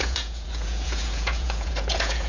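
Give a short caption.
Sheet of paper being handled.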